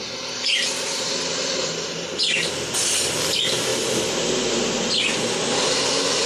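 Budgerigar chirping: about five short, high chirps, each falling in pitch, over a steady hiss.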